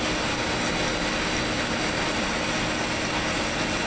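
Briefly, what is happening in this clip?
Steady, even hiss with a faint hum underneath and nothing else happening: the background noise of the recording.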